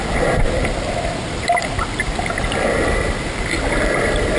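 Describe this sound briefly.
Muffled river water gurgling and moving, heard through a submerged camera's housing.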